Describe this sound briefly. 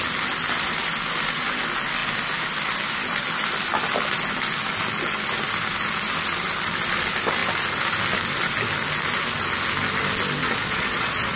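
Tomatoes and chillies frying in hot oil in a wok.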